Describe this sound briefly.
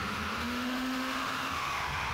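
BMW M3 Compact rally car's engine revving hard while its tyres squeal in a slide.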